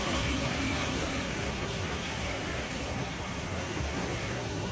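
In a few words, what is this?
ocean waves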